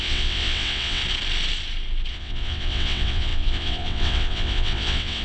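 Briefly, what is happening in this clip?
Wind rushing and buffeting over an action-camera microphone mounted outside a moving 1956 Mercedes-Benz 300 SL, with low rumble and the car's engine and road noise under it.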